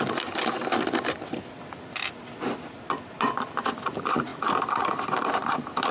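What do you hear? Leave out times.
Small screwdriver backing out the lid screws of a Seagate Barracuda hard drive: irregular sharp metal clicks and ticks, with short stretches of scraping as the screws turn.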